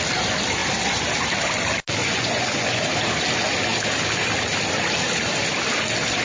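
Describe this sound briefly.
Pond water trickling and splashing steadily.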